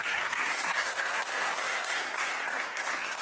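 Audience applauding: a dense clapping sound that starts suddenly and holds steady, easing off slightly near the end.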